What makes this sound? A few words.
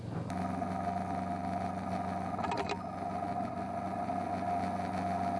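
motorcycle engine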